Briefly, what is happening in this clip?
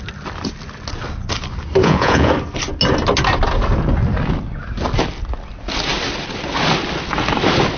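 Gloved hands rummaging through plastic garbage bags in a wheelie bin: bin liners rustling and crackling as rubbish is shifted, with occasional knocks of items such as bottles and cans being moved.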